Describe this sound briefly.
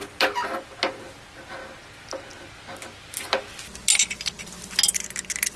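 A power tool running steadily with a whining tone that dips in pitch briefly.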